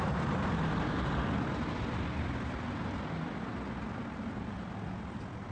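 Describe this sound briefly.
Road traffic noise.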